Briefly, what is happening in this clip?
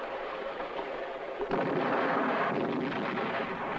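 Battle sounds from an old war film's soundtrack: continuous gunfire and explosions that rise and fall in waves.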